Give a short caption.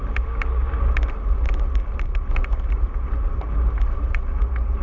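Mountain bike riding over rough ground, with tyre noise and many scattered clicks and rattles from the bike, under a steady heavy wind rumble on the microphone.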